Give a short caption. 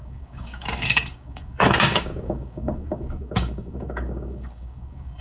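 Hands handling skincare bottles.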